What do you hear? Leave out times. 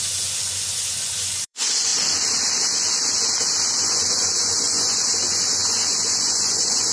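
A metal spatula scrapes and clicks against a metal karahi while leafy greens are stirred. After a cut, small fish sizzle as they shallow-fry in oil in a frying pan, the sizzle growing louder.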